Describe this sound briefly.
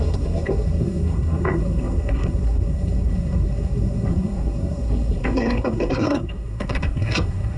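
Wind rumbling on the microphone over a steady low hum, with scattered clicks and rattles from a fishing rod and reel being cast and cranked.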